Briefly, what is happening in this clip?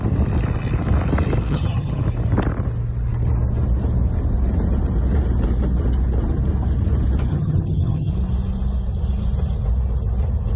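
Wind buffeting the microphone through an open window of a moving vehicle, over a steady low drone of engine and road noise.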